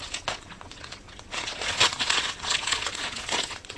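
Clear plastic packaging bag crinkling faintly as it is handled and opened. It is mostly quiet at first, and the rustling picks up about one and a half seconds in.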